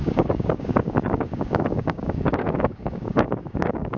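Wind buffeting the microphone in gusty, irregular bursts over a low rumble of a car in motion.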